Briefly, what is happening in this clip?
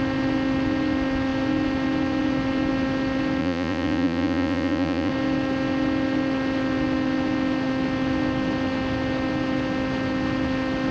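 Electric motor and propeller of an FPV flying wing running at steady cruise throttle: an unchanging whine at one pitch, with a rush of wind noise under it.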